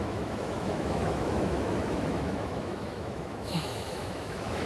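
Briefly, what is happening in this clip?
Ocean surf, a steady wash of breaking waves, with wind buffeting the microphone.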